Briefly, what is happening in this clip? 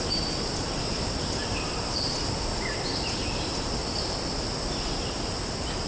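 Outdoor woodland ambience: a steady high-pitched drone of insects.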